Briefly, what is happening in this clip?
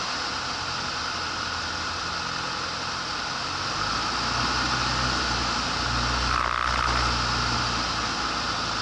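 Ultralight aircraft's engine and propeller running steadily in flight, heard from inside the cockpit, with a deep rumble that swells and fades.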